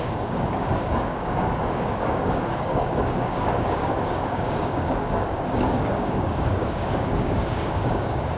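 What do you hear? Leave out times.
Tram running along the track with a steady low rumble from wheels on rail.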